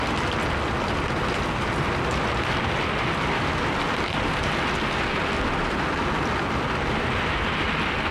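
Steady rain falling: an even hiss with scattered faint drop ticks, no thunder.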